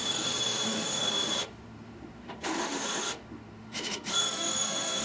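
Cordless drill boring into the steel lip of a car roof panel, its motor whining in three bursts; the last is briefly interrupted.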